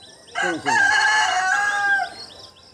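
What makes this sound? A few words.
rooster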